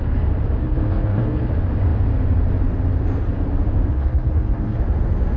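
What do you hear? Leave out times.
Steady low rumble of a car and the motorbike traffic around it moving slowly along a busy city street, picked up by a camera mounted on the outside of the car.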